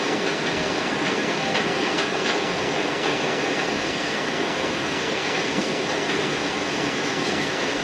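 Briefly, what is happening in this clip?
Diesel multiple-unit railcar (British Class 158-derived) in motion: steady running noise of the wheels on the track and the train under way.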